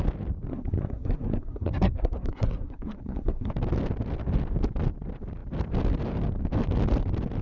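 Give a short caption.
Strong wind buffeting the camera microphone in loud, irregular gusts.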